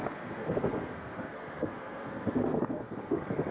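Wind buffeting the microphone in irregular gusts, strongest about two and a half to three seconds in.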